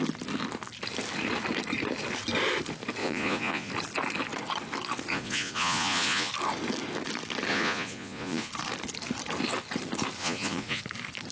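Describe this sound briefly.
Close-miked crunching and chewing of crispy BBQ Golden Olive fried chicken.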